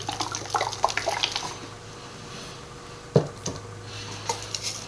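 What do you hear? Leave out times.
Bottles and containers being handled on a work table while oils are measured and poured.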